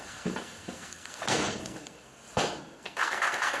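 A few separate sharp thumps, the loudest about one and a half seconds in, then a roomful of people begins clapping about three seconds in.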